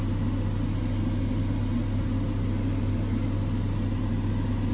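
Steady low hum of a running fan or motor, a constant drone with no change in pitch or level.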